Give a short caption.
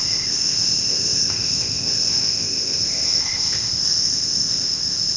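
Amazon rainforest insect chorus: a dense, steady, high-pitched shrill drone of many insects.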